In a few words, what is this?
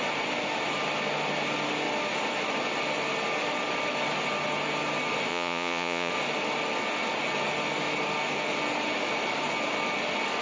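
machinery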